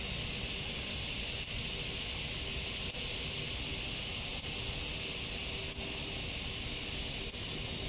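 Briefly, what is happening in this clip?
Crickets trilling steadily at a high pitch.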